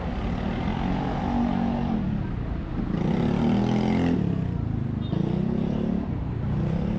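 City street traffic: motor vehicle engines revving, rising and falling in pitch several times, with a brief hiss a little over two and a half seconds in.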